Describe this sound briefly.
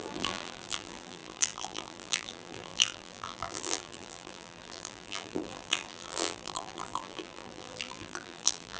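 Close-up sounds of a person eating oily chicken curry with her hands: bites and chewing, with wet, sticky mouth and finger noises coming as irregular clicks and crackles.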